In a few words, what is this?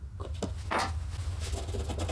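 table saw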